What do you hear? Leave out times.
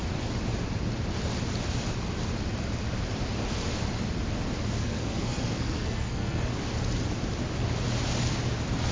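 Boat engine running steadily under way, with water rushing and splashing along the hull and wind buffeting the microphone. The boat is motoring forward so the drag of the buoy pulls the anchor up the line.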